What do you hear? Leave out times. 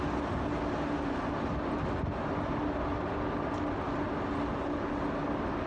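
Steady mechanical hum of a cargo ship's engines and machinery, holding one pitch, under a rush of wind and water.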